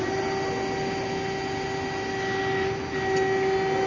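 CNC hydraulic press brake's servo-hydraulic drive (Hoerbiger system) running as the ram cycles for a bend: a steady whine that climbs in pitch as it starts, then holds level.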